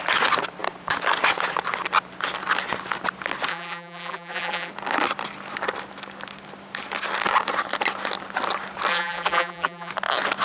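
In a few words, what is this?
grass rustling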